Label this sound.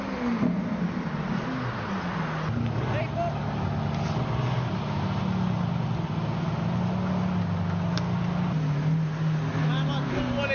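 car engine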